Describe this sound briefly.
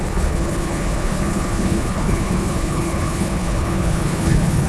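An engine running steadily in the background, its pitch drifting slowly up and down, over a continuous low rumble.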